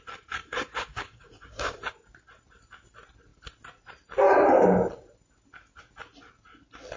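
Small wet clicks and smacks of a dog's mouth as it licks, then a dog barks once, about halfway through.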